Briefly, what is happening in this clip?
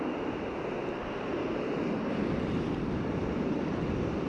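Ocean surf washing in close by, its rush swelling and easing, with wind on the microphone.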